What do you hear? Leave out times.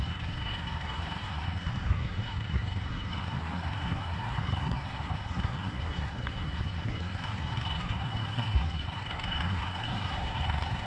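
Bodaboda motorcycle taxi under way: wind rushing over the microphone with the small motorcycle engine running underneath, a steady, loud rumble.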